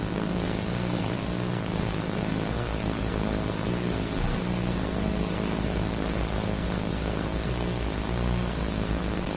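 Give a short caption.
Steady hiss with a low electrical hum underneath: the playback noise of a VHS tape with no soundtrack.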